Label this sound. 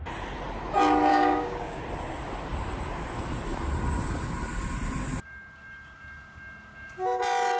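train horn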